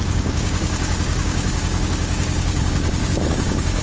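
Tour boat's engine running steadily while the boat is under way, heard from on board: a loud low throb with a fast, even pulse.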